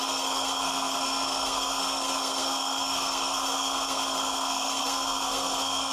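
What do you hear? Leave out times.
A drill's motor starts up and runs at a steady whine as a Walter split-point HSS twist bit bores dry into a hardened tool-steel wrench, with no lubricant.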